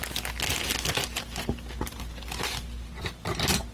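Crinkling and rustling of packaging handled by hand, dense for the first second or so and then thinning to scattered sharp clicks, the sharpest about two and a half seconds in.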